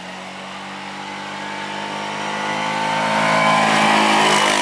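Yamaha Rhino 700 side-by-side's single-cylinder engine running at a steady pitch in stock form as it drives closer, growing steadily louder.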